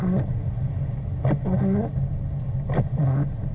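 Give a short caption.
Car driving with a steady low drone of engine and road noise.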